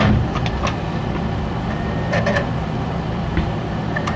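Steady hum of a running desktop computer, with a short knock just after the start and a few faint clicks after it.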